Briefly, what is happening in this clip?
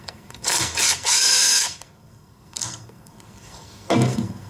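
Power drill with a socket on a long extension, spinning out the bolts of a diesel engine's stop cover plate. It runs in repeated short whining bursts with pauses between, the pitch rising and falling as the motor speeds up and slows.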